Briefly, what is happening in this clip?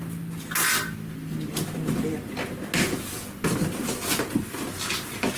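Handling noise from a cardboard laptop shipping box being opened: a run of knocks, clicks and short scrapes.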